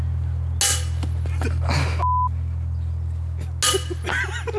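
Two sharp metallic hits of a disc golf disc striking the metal basket, about three seconds apart, each with a brief rattle and followed by a short exclamation. A short steady beep cuts in about two seconds in, over a steady low hum.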